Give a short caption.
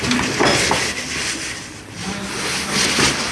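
Pen scribbling fast on a sheet of paper in quick scratchy strokes, with the paper rustling as it is handled.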